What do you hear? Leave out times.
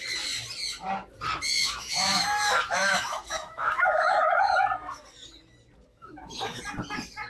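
Birds flapping their wings in fluttery bursts.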